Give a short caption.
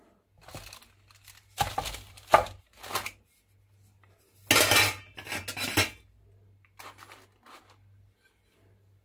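Round aluminium cake pans knocking and clinking on the table as baked almond sponge cakes are turned out of them.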